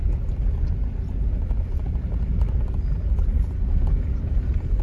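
Steady low rumble of a 4x4's engine and tyres on a gravel road, heard from inside the cab as it climbs switchbacks, with a few faint ticks.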